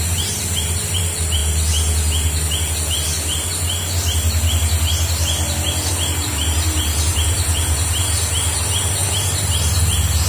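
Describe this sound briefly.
Tropical forest ambience: a steady high-pitched insect drone.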